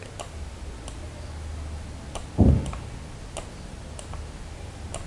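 Scattered single clicks of a computer mouse, about ten in all at an uneven pace, over a faint steady low hum. One brief louder low sound comes about two and a half seconds in.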